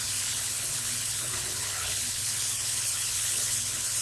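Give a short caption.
Poha and moong dal mixture sizzling in hot oil in a nonstick frying pan as it is stirred and broken up with a spatula, with light taps of the spatula now and then.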